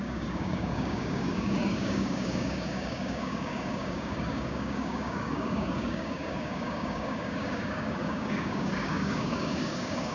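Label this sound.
diesel locomotive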